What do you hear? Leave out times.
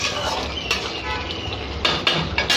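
A spatula stirring thick curry in a metal kadai, with repeated scrapes and knocks against the pan, some ringing briefly.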